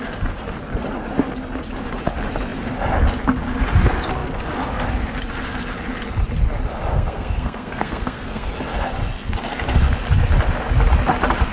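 Mountain bike descending a dirt singletrack, recorded from the rider's camera: wind rushing over the microphone and tyres rolling over dirt, with irregular low thumps as the bike hits bumps and roots.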